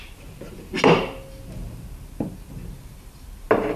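Three knocks of a cut metal profile being set down and pushed against a mitre saw's metal fence and table; the loudest, about a second in, rings briefly.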